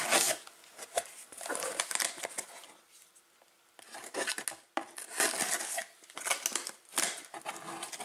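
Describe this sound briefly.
A folding knife slitting the packing tape along a cardboard box, with the scraping and crackle of the tape and cardboard in irregular bursts.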